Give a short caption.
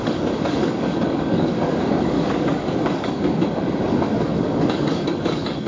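Freight train cars, including tank cars, covered hoppers and center-beam flatcars, rolling steadily past at a grade crossing. Their steel wheels make a continuous rumble with clickety-clack clatter, even in loudness throughout.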